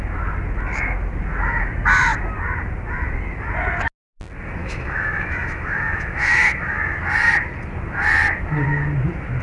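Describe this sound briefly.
Crows cawing, a series of short calls scattered through.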